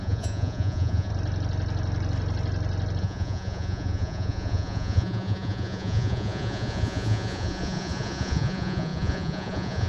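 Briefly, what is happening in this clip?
Diesel engine of an Alexander Dennis Enviro200 single-deck bus, heard from inside the passenger saloon.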